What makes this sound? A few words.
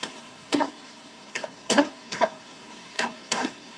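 stir-frying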